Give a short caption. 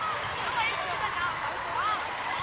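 Hall chatter of many voices and players' calls, echoing in a large hall, with the repeated thuds of a volleyball being served, passed and hit during a rally.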